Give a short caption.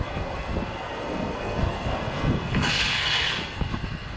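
Rushing of a river in flood, a steady noisy roar with wind buffeting the microphone in uneven low gusts.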